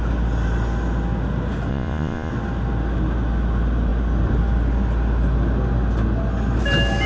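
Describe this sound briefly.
Nagoya subway 5050-series train standing at a station platform with a steady low hum.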